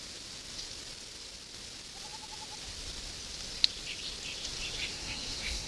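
Outdoor ambience: a steady high hiss, a faint short bird call of a few quick notes about two seconds in, and one sharp click about three and a half seconds in.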